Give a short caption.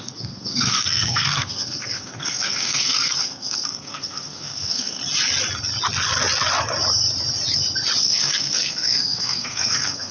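Leaves, palm fronds and branches rustling and scraping at close range as someone moves through them, in irregular bursts. Under it runs a steady high-pitched insect drone that drops out now and then.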